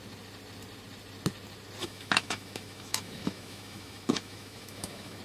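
Small plastic LEGO pieces clicking and tapping as they are handled, pressed together and picked up off a wooden table: scattered sharp clicks, the loudest in the middle.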